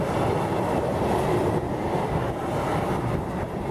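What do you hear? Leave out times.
A level-crossing warning bell rings in even pulses as a pair of Soviet-built diesel locomotives ('Ludmiła' and 'Tamara') approaches.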